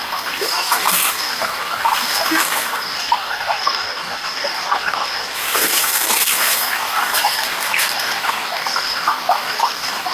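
River water trickling and bubbling, with many small plops and two sharper splashes, one about a second in and one about six seconds in. A faint high-pitched pulse repeats about twice a second throughout.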